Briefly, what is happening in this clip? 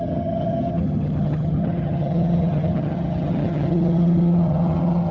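BMW S1000RR's inline-four engine heard from the rider's seat.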